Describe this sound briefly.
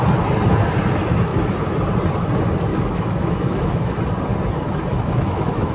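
Steady low road and engine rumble inside a car's cabin while driving along a highway.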